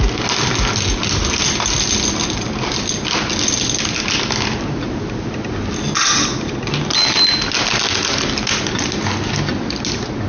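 Dried pimento (allspice) berries clicking and rattling against a plastic measuring spoon and inside their plastic bag as they are scooped out, with the bag crinkling in a few louder rustles midway.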